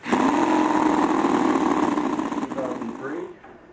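A Conley quarter-scale 50cc four-stroke glow-plug V8 model engine running fast and steady. It cuts in suddenly about a quarter second in and fades out over the last second.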